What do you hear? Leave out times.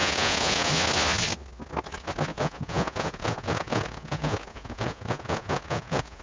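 Sped-up rug-cleaning work.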